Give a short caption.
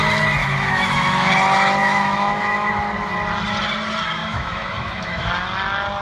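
A drifting car's engine revving under load.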